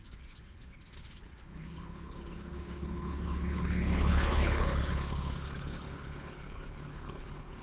Ln., Zhongshan Rd., Bade Dist. - Morning farmland
Morning farmland, Birds sound, traffic sound
26 July 2017, 05:45